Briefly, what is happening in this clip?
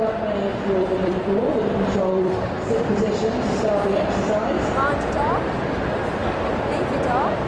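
Steady murmur of crowd voices in a large show hall, with dogs barking and crying somewhere in the hall.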